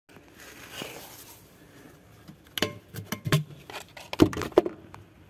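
Close handling noise: a soft hiss, then a quick cluster of sharp clicks and knocks over about two seconds, the loudest about four and a half seconds in.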